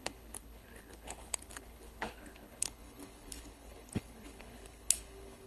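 Soft handling clicks and rubbing as fingers stretch and wind a rubber hair band onto a wooden clothespin: scattered light ticks, with one sharper click about four and a half seconds in.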